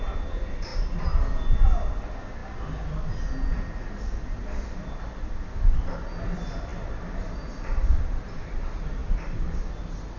apro la noce - shes sleeping
shes sleeping, open windows, the wind bells ringing...